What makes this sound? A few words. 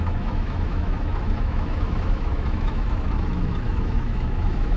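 vehicle engine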